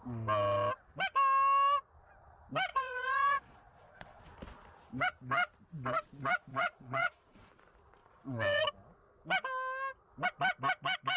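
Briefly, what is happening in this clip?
Canada goose honking and clucking, loud and close: a few longer honks that bend in pitch.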